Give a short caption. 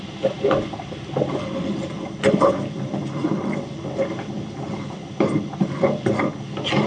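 Wooden spatula stirring sugar syrup in a non-stick frying pan.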